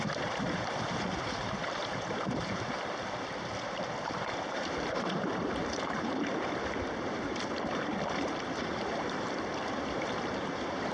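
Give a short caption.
Fast river water rushing over a shallow riffle around a kayak's bow, a steady rush with brief splashes now and then.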